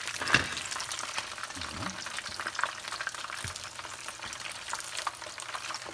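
Battered lamb brain fritters deep-frying in a pan of hot oil, fried golden: a steady crackling sizzle with scattered sharper pops.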